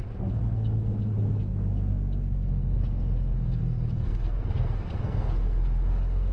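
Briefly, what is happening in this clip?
Caterpillar 6NZ inline-six diesel engine of a Peterbilt 389 semi truck running at road speed, heard inside the cab as a loud, steady low drone mixed with road noise.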